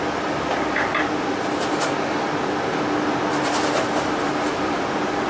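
Oil-paint brush scrubbing and dabbing on canvas in a few short bursts of soft scratchy strokes, over a steady low room hum.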